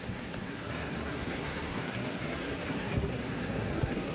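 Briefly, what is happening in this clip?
Vehicles passing on a wet, rain-soaked road with steady rain.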